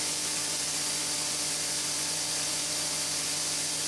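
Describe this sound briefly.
Electric RC helicopter (ALZRC Devil 420 Fast) spooled up on the ground at zero pitch, its main rotor held at a steady headspeed of about 2,320 RPM. Steady blade whir with an even motor hum and a strong hiss of rotor wash.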